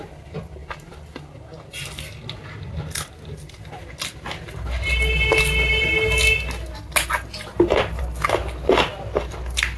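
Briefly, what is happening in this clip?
Eating sounds of chicken biryani eaten by hand: chewing and crunching, with fingers picking rice and chicken off a plate in irregular clicks and ticks.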